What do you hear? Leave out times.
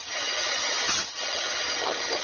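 Table saw fitted with a dado stack running steadily and cutting dados into wooden hive pieces.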